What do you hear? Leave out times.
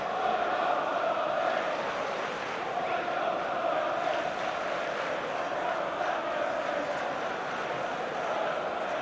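Football stadium crowd: thousands of fans keeping up a steady hum of voices and chanting.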